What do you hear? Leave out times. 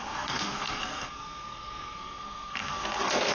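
VHS video player's tape mechanism running with its cover off.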